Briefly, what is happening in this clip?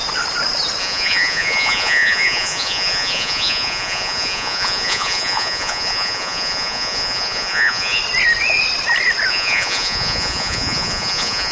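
Outdoor nature ambience: a steady high-pitched insect drone with scattered short chirps over a faint hiss.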